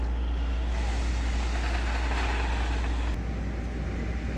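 Crawler excavator's diesel engine running under load, with a rush of crushed stone pouring from the bucket into a dump truck bed from about a second in. A little past three seconds the sound changes abruptly to a lighter, fluttering machine noise.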